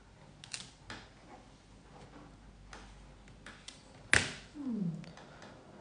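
Scattered small clicks and taps of objects being handled on a work table. About three and a half seconds in comes one sharp knock, the loudest sound, followed by a short falling tone.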